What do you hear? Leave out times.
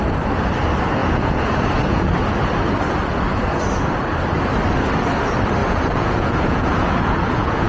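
Road traffic passing on a street: a steady mix of engine and tyre noise with a deep rumble.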